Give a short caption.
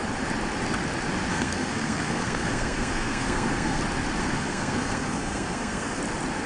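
Steady rushing of wind through the pine treetop and across the nest camera's microphone.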